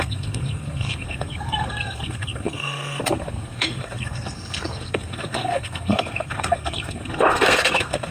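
Chickens clucking in short calls, with a few sharp clicks as screws and a screwdriver are handled on a plywood chair seat. A louder, rougher stretch comes near the end.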